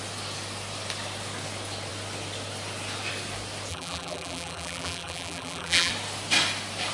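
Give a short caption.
Saltwater aquarium's water circulation running steadily, a constant rush of moving water over a low hum from the pump.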